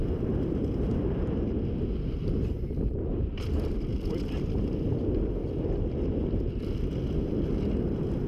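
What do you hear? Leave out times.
Heavy wind buffeting on the microphone of a mountain bike's helmet or handlebar camera on a fast downhill run, over the rumble of the tyres rolling on a loose dirt trail. The noise is steady and loud throughout.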